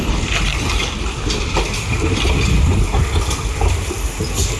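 ICF passenger coaches rolling slowly past during shunting: a low, uneven rumble of wheels on the rails with scattered clicks and knocks.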